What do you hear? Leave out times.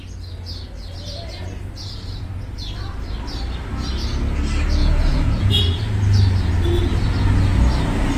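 Small birds chirping again and again over a low rumble.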